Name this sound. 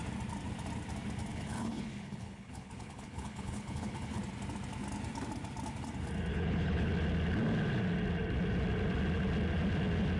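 truck engine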